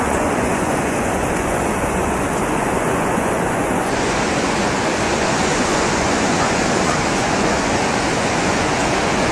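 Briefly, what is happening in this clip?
Surf breaking on a sandy beach: a steady wash of waves.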